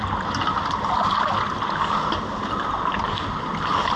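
Steady wash of harbour water around the wharf piles with some wind on the microphone, and a few faint light taps.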